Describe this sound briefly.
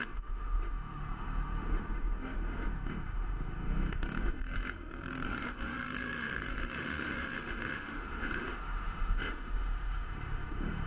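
Dirt bike engine revving up and down over and over as the throttle is opened and closed around the motocross track, heard close from a helmet-mounted camera, with scattered clattering knocks.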